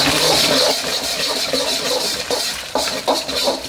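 Eggs sizzling in hot oil in a thin wok on high flame while a steel ladle breaks them up and scrambles them, scraping and clinking against the pan. The sizzle is loudest in the first second or so.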